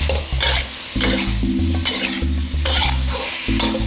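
Metal wok spatula scraping and clattering against the wok in quick repeated strokes as beef, asparagus and bell peppers are stir-fried, with a steady sizzle underneath as the cornstarch-thickened sauce glazes the food.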